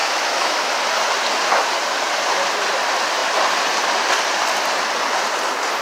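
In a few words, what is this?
river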